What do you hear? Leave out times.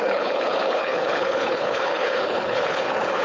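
Skateboard wheels rolling fast down an asphalt hill.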